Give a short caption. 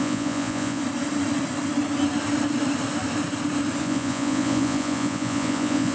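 Steady, even hum of a swarm of several hundred light-show drones hovering, their propellers blending into one drone-like tone over a noisy background.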